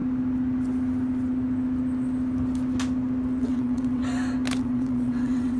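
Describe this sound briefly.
A steady low hum throughout.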